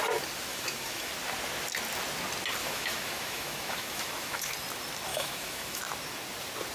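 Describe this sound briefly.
A person eating close to the microphone: chewing and mouth sounds, with scattered short clicks of a metal spoon and fork against a plate.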